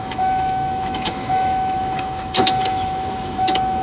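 A 1992 Ford Explorer's warning chime dinging steadily, about once a second, each ding fading before the next. A few sharp clicks sound over it, the loudest about two and a half seconds in.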